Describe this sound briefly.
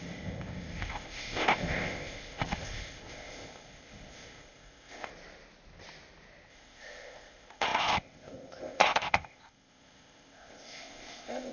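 Muffled rustling and handling noise close by, with faint indistinct voices and a few sharp clicks or knocks.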